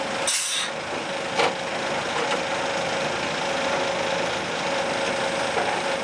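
Diesel locomotive engine running steadily, heard inside the cab, with a short hiss of air about half a second in and a sharp click about one and a half seconds in.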